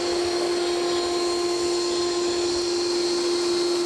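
Propane farrier's forge running: a steady rushing roar of the burner with a constant hum-like tone through it.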